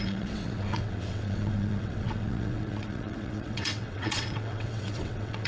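A few sharp metal clicks from the 2005 Suzuki RM-Z250 transmission gears and shafts being turned by hand in the crankcase, the loudest about four seconds in, over a steady low hum.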